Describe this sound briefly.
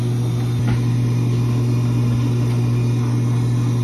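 Coleman Evcon mobile home furnace humming steadily during its startup sequence, a motor running while the burner waits to light, with a few faint clicks.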